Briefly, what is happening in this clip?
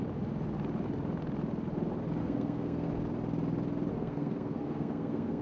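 MV-22 Osprey tiltrotor in helicopter mode, its two proprotors and turboshaft engines making a steady droning hum while it hovers low.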